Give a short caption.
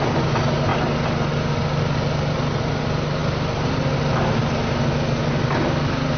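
Volvo tracked excavator's diesel engine running steadily as the boom and arm move.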